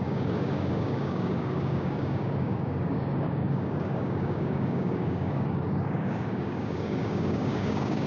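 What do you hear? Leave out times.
Steady outdoor wind and water noise with a low droning hum underneath, unchanging throughout.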